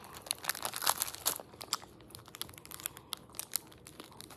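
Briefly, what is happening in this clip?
Candy wrapper crinkling and tearing as it is handled and pulled open.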